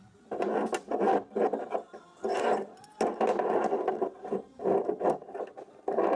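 Steel plates and a turnbuckle rod rubbing and scraping as they are handled and slid across a concrete floor, in a series of strokes each about half a second to a second long.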